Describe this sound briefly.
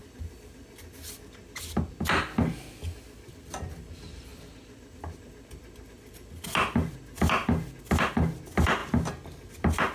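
Kitchen knife slicing a peeled bottle gourd (upo) on a cutting board.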